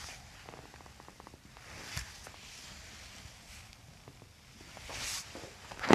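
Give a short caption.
Spinal joints cracking under a chiropractor's hand thrusts to the back of a person lying face down: a few sharp, short cracks spread out over the stretch.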